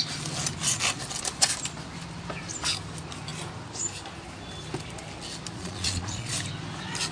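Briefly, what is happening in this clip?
A calf eating dry feed.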